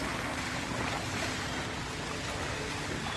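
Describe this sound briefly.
Pool water splashing steadily as two swimmers churn through it with arm strokes and kicks.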